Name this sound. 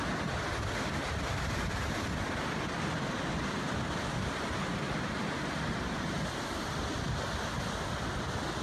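ocean surf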